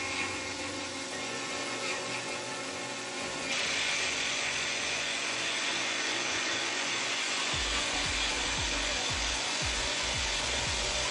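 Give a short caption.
Resemin Raptor 55 2R long-hole drilling rig's hydraulic rock drill drilling 64 mm holes: a steady, loud mechanical noise.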